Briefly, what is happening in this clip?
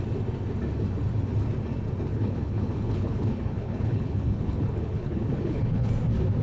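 Passenger train's wheels clattering over rail joints and points as it gathers speed, heard through an open coach window. It grows louder.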